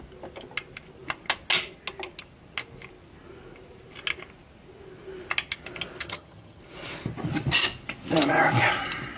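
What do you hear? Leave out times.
Small metal 8 mm spanner clicking and scraping on the crankshaft position sensor's retaining bolt as it is given a few more small turns to tighten it. The clicks are scattered and light.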